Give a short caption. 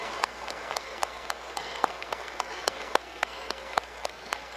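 Convention audience applauding, the ovation dying away.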